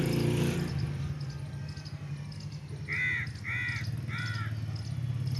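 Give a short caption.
Crows cawing in short runs of two or three calls over a steady low motor hum.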